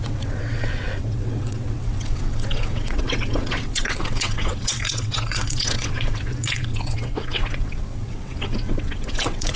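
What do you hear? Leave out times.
Close-miked eating of sea snails.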